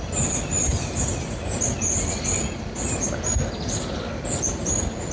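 Jungle wildlife chirping: short, high-pitched chirps repeating about twice a second over a faint, quiet background.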